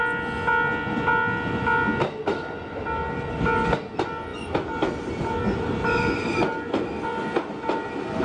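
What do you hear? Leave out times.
Japanese level-crossing warning bell ringing in a steady repeating ding while a JR East 205 series commuter train passes, its wheels clacking over the rail joints.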